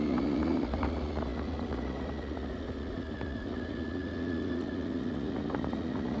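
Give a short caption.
Triumph motorcycle engine running under way on a dirt track, its note rising and falling with the throttle.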